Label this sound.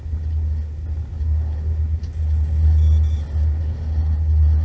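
train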